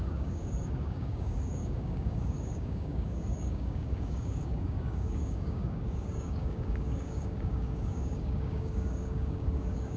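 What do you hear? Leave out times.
Steady low rumble of city traffic.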